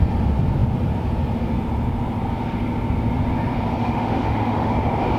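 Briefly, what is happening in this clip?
HST test train with a Class 43 diesel power car passing at speed. The power car's engine hum builds.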